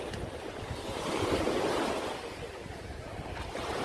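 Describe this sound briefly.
Shallow sea water sloshing and splashing around a swimmer, with small waves.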